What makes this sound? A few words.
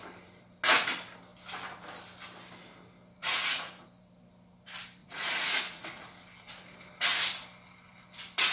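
sword cutting paper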